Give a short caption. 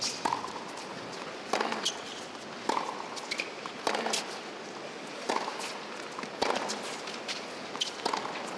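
Tennis ball played back and forth in a long baseline rally on a hard court.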